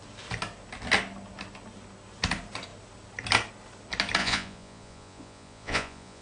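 Keys being pressed on a ZX Spectrum keyboard: short clicks in small uneven clusters as a command is typed in, ending with a single press of Enter about six seconds in.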